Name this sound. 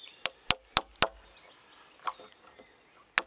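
hammer and chisel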